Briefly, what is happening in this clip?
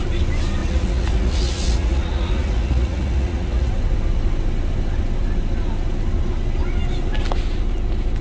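Steady low rumble of a car heard from inside its cabin, with a few short knocks and clicks.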